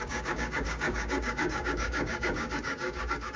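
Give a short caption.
Leatherman multitool's small folding saw blade cutting a wooden rod clamped in a vise.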